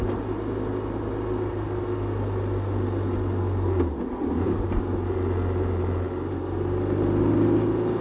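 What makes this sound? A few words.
motorcycle engine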